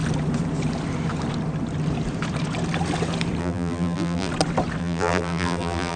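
Wind and water noise around a bass boat, over a steady low hum, with a few light clicks and knocks.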